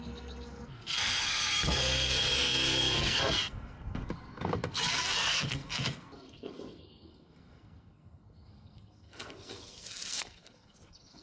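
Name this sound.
tin snips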